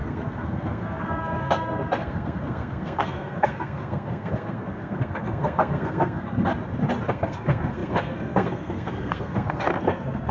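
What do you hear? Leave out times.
Passenger train running at speed, heard from an open coach doorway: a steady rumble with wheels clattering over rail joints.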